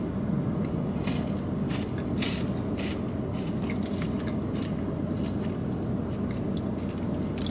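Caramilk Breakaway chocolate wafer bar being bitten and chewed, with scattered crisp crunches over a low steady hum.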